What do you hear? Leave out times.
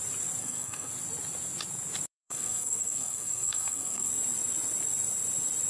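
Steady high-pitched chirring of insects, with a few faint clicks.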